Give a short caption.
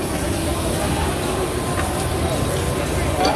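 Busy restaurant din: steady background chatter of diners and staff with clinks of dishes and serving utensils, and a few sharp clicks.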